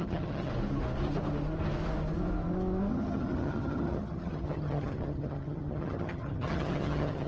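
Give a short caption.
Rally car's Vauxhall 2.0-litre four-cylinder race engine at full stage pace, its pitch climbing under acceleration and dropping repeatedly through gear changes and braking, over constant tyre and road noise.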